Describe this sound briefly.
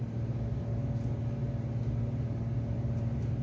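Steady low hum of a running motor or appliance, even in level throughout, with a few faint ticks.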